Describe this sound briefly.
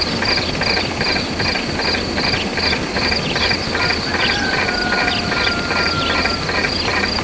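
Countryside ambience: insects chirping in a steady, even rhythm.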